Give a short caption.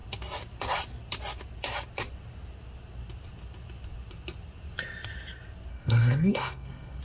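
A plastic scraper scraping alcohol-softened battery adhesive off a laptop's aluminium case.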